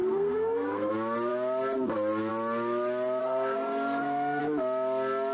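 Simulated five-rotor Wankel rotary engine from an engine simulator, pulling hard through the gears. Its smooth tone climbs steadily in pitch and drops suddenly at each upshift, about two seconds in and again near five seconds.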